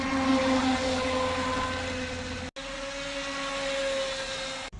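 RC speedboat's brushless electric motor running at speed, a steady whine over the hiss of water spray. The sound drops out for an instant about two and a half seconds in, then resumes.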